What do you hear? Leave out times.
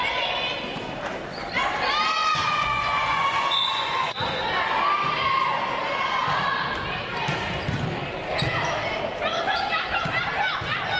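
Indoor volleyball rally on a gym court: a few sharp hits of the ball, high squeaks of sneakers on the floor, and players' calls and shouts, all echoing in the hall.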